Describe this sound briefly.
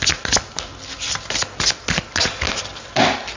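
A deck of tarot cards being shuffled by hand, the cards slapping and slipping against each other in a quick, irregular run of light clicks.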